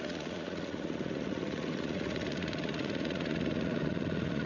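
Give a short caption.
Single-cylinder diesel engine of a two-wheel walking tractor running under load as it drags a loaded trailer through sticky mud.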